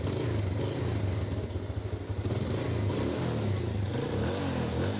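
Yamaha Jupiter Z single-cylinder four-stroke engine running, its pitch rising and falling a little as the throttle is worked, with a calm, even sound and no dak-dak-dak knock: the starter one-way clutch's broken bolts have been replaced.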